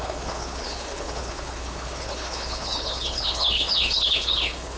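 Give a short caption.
Birds chirping.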